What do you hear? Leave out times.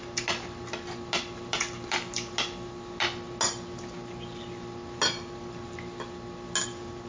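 Metal spoon clinking and scraping against a small ceramic rice bowl as the last grains of rice are scooped out.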